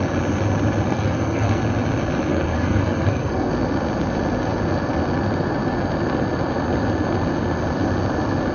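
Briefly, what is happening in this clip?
Handheld butane gas torch burning steadily while it heats a steel screw red-hot.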